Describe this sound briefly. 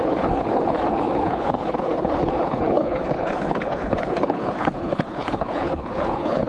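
Skateboard wheels rolling steadily over an asphalt path, with voices in the background.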